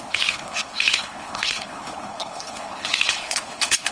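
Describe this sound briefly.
Airsoft guns firing short bursts of rapid, clicking shots, with pauses between the bursts.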